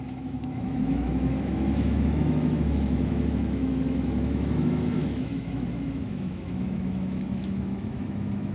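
Alexander Dennis Enviro300 single-deck bus heard from inside the saloon while driving, its diesel engine pulling harder from about a second in. A faint high whine rises with it and falls away around five seconds in: the vacuum-cleaner-like 'hoover' sound.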